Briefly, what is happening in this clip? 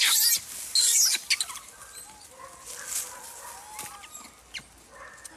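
Wild macaques calling.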